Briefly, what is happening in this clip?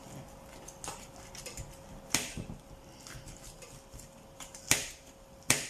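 Knife and fork clicking against a plate as roast lamb is cut.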